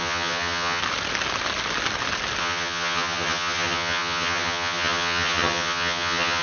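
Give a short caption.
Steady rain falling on a blue plastic tarp stretched overhead, heard from underneath: an even hiss made of many small drop hits.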